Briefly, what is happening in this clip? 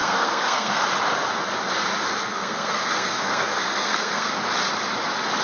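Wind blowing across the microphone over choppy water and waves.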